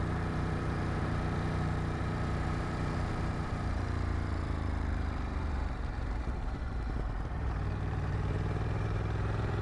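Ducati Monster 937's V-twin engine running at low road speed. Its pitch drops about four seconds in as the bike slows, it turns uneven for a moment around six to seven seconds in as the bike rolls over railroad tracks, then it runs steadily again with the pitch rising slightly near the end.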